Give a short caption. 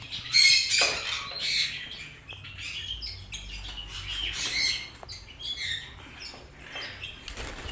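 Red-rumped parrots chirping and squawking, a busy run of short, high, rapidly repeated calls.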